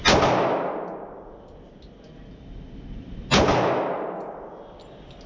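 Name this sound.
handgun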